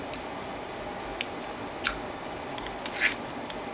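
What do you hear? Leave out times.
Fingers picking and peeling the wrapping off a small roll of washi tape: a few short crackles and ticks.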